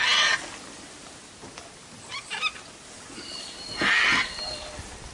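Two short splashes of water as a golden perch is released over the side of a boat, one near the start and one about three and a half seconds in. Bird calls sound between and over the splashes.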